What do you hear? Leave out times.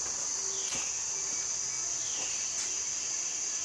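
Steady high-pitched insect chorus, with a few short falling chirps over it and several light clicks.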